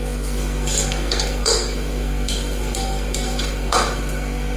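A handful of separate clicks and knocks, the sharpest about two seconds in and near the end, as a spoon taps and scrapes against a metal pot and bowl while thick porridge (genfo) is scooped out. A steady low hum runs underneath.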